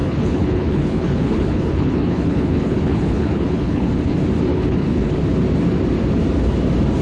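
Inclined funicular car climbing its track: a steady low rumble with a faint hum.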